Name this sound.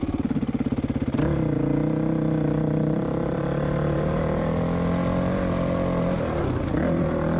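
motorcycle engine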